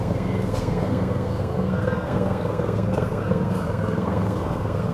Custom House Quay, Weymouth, UK - Removing train tracks alongside the harbour.
A recording of the removal of the train tracks in Weymouth which ran from the railway station to the ferry terminal alongside the harbour. The cross channel ferry to The Channel Islands and France was discontinued in 2015. The last scheduled trains stopped running in the 1980's.
Recorded with a Tascam DR-05X, edited in Audacity.
England, United Kingdom, 11 November 2020, 13:00